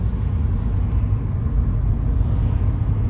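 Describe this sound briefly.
Subaru Legacy B4 Blitzen 6 on the move.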